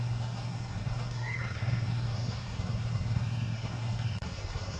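Steady low hum from a trail camera's recording, with a few faint, short, high chirps. About four seconds in it breaks off into another clip with a fast, even, high ticking.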